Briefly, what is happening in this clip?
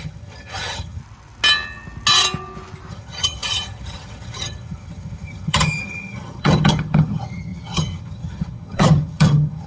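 Dishes and utensils clinking and being set down: a string of separate sharp clinks, some ringing briefly.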